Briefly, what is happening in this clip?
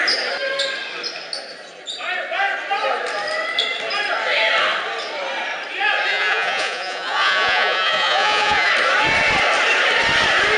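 Basketball game in a gymnasium: the ball bouncing on the court amid players' and spectators' shouts.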